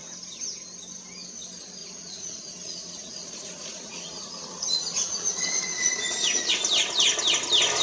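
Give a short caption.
Birds calling: scattered short, high chirps.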